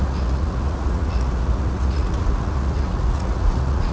two trees, piramida - spring breeze